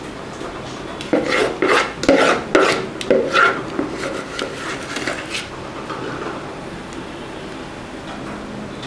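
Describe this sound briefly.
Metal spoon scraping and knocking thick cake batter out of a plastic mixing bowl into a metal cake pan.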